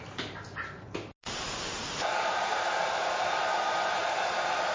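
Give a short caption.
A white domestic duck splashing in a tub of water.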